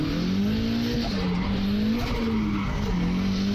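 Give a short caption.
Mazda MX-5's four-cylinder engine, heard from inside the cabin, revving up and down over and over as the car is driven hard through a cone course.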